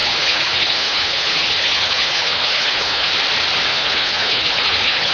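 Steady hiss of heavy rain falling.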